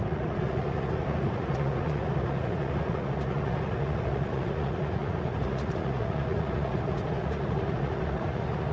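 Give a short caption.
Kenworth W900L semi truck driving, its diesel engine and road noise making a steady drone.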